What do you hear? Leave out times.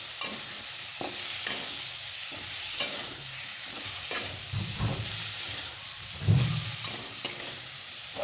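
Boiled potato pieces sizzling in hot tempered oil in a metal pan while a spatula stirs them, with repeated scrapes and taps of the spatula against the pan.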